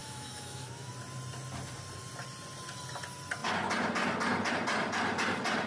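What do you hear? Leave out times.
A steady low hum.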